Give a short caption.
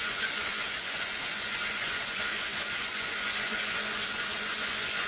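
Ricco electric mixer grinder's motor running steadily with a high whine, blending chunks into liquid in its steel jar.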